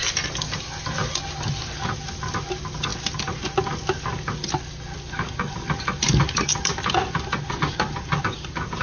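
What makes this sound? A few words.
sizzling butter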